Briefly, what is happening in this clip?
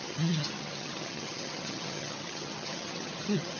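Steady hiss of rain falling.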